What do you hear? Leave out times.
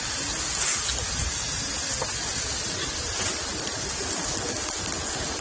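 Meat sizzling on a hot grill plate: a steady hiss with scattered small pops.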